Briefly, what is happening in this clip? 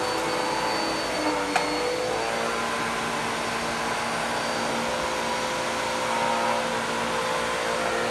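Dirt Devil PowerMax Pet upright vacuum cleaner running on carpet: a steady motor whine over a rush of air, with the lower hum shifting slightly as it is pushed along.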